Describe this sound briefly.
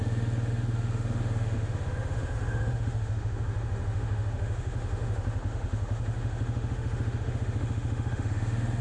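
Can-Am Outlander XMR 570 ATV's V-twin engine running steadily at low revs as it crawls along the trail, with small rises in pitch.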